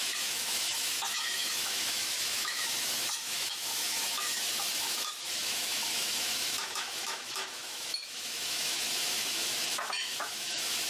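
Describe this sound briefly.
Diced celery, carrot and onion sizzling steadily in hot oil in a stainless steel pot, stirred with a spoon that knocks against the pot now and then.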